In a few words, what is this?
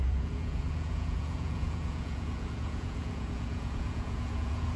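truck engine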